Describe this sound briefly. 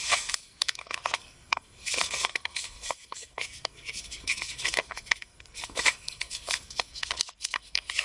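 A sheet of folded A4 paper rustling and crinkling in the hands as a box lid's corner is creased and tucked in with an inside-reverse fold: a run of irregular crackles and small clicks.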